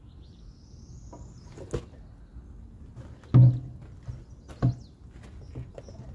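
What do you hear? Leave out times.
Scattered clunks and knocks from a plastic jerry can being handled while diesel is poured into a skid-steer loader's fuel tank.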